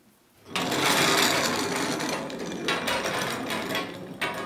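Overhead trolley on a steel ceiling-beam track, moved by hand: a continuous metallic rattle and rumble with small clicks, starting about half a second in and easing a little toward the end.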